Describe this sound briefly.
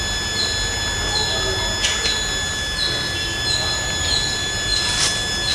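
Garden ambience.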